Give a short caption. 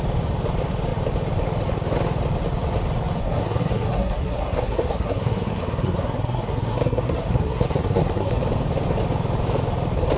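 Motorcycle riding along at a steady pace, its engine running evenly under a constant low rumble.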